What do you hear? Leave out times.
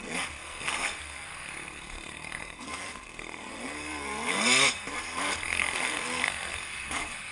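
Yamaha YZ250 two-stroke dirt bike engine heard from on the bike, revving up and falling back with the throttle as it rides a rough trail.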